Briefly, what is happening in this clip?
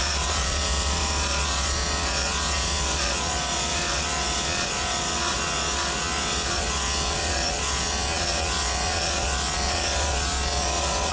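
Electric dog-grooming clipper running steadily as it is pushed through a dog's coat.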